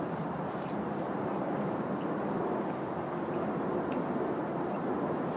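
Steady outdoor background noise with a few faint, soft clicks scattered through it.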